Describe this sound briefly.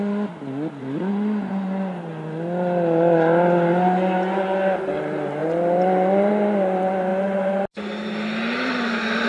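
Small front-wheel-drive rally cars, among them a Renault hatchback and a Ford Fiesta, driven flat out on a snow stage one after another, engines revving hard and rising and falling in pitch through gear changes and lifts. A hiss of tyres and thrown snow swells as each car passes.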